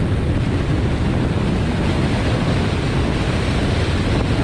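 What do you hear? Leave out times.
A car driving at highway speed: steady wind noise buffeting the microphone over a low tyre and road rumble, unbroken throughout.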